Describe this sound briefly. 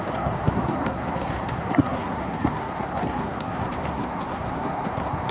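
Horse cantering on a sand arena, its hoofbeats coming as muffled, irregular thuds over a steady background hiss.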